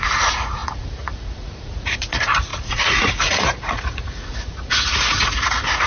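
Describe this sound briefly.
Paper pages of a small spiral-bound desk calendar being flipped over one after another.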